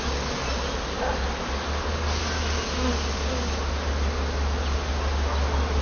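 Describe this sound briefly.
Honey bees buzzing in a steady hum around an open swarm box.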